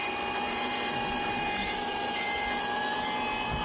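Radio-controlled model Liebherr 944 excavator running its motors with a steady whine as it swings its boom away from the model dump truck toward the dig.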